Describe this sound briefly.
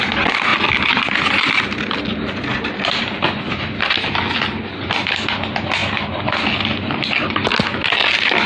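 Labrador retriever chewing and mouthing a piece of clear plastic, crinkling and crackling in quick irregular clicks.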